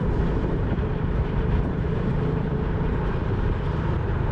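Honda XRM 125 motorcycle's single-cylinder four-stroke engine running steadily while riding at road speed, mixed with a dense low rumble of wind on the microphone.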